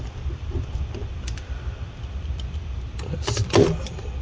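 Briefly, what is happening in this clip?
Small screws being driven into a laptop hard drive's mounting with a small screwdriver: scattered light clicks and ticks of metal on metal and plastic.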